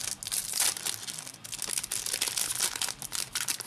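Foil Yu-Gi-Oh booster pack wrapper crinkling as hands tear it open, a dense, irregular run of sharp crackles.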